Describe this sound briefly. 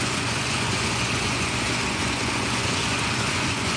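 Avro Lancaster's Merlin V12 piston engines idling steadily, propellers turning, with the bomber held stationary.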